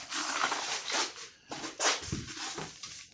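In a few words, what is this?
brush sweeping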